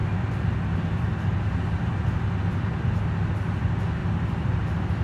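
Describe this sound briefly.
Diesel locomotive engine idling: a steady low hum with even engine tones that holds unchanged throughout.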